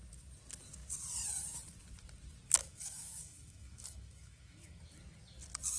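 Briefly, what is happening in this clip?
Black plastic tape pulled off its roll in short, noisy strips as it is wound tightly around a fruit.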